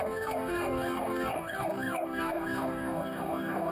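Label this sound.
siren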